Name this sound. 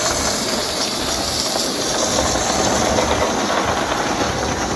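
steam locomotive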